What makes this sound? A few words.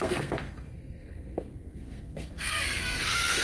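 servo motor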